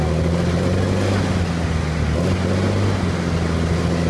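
Heavy diesel engine of a logging skidder running steadily, a low even drone, with one brief metallic clank about halfway through.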